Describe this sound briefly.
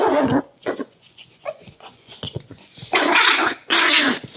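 Cairn terrier puppy growling while play-fighting a hand, in a string of short growls with pauses between them.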